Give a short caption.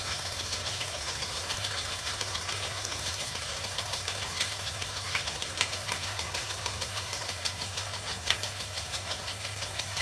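Märklin toy steam donkey engine running: a rapid, even ticking from its single cylinder and crank, growing gradually fainter.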